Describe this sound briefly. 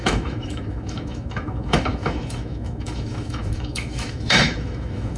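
Wooden spatula stirring chopped tomatoes in a nonstick frying pan: a few sharp knocks against the pan among light scattered ticks.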